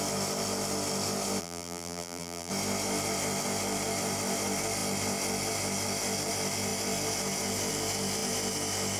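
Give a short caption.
Double-spindle CNC wood lathe running with its four cutters turning two wooden stool or stair legs at once. A steady motor and spindle whine mixes with the continuous hiss of the blades cutting wood.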